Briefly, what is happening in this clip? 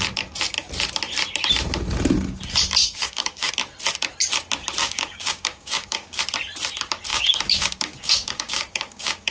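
Plastic trigger spray bottle squeezed over and over, misting water onto caged birds.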